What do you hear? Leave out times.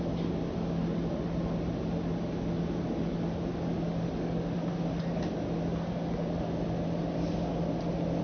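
Steady hum and rumble inside a TTC Flexity Outlook streetcar, with one constant low-pitched drone that holds the same pitch throughout.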